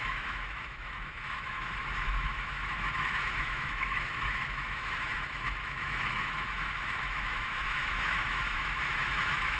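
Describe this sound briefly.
Wind rushing over a helmet camera's microphone as a mountain bike rolls downhill over a rocky dirt trail, with the bike rattling along.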